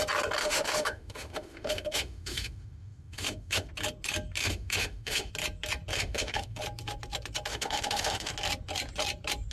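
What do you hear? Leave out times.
A hand tool scraping old grime and rust off a metal part in quick back-and-forth strokes. The strokes come in bursts with short pauses.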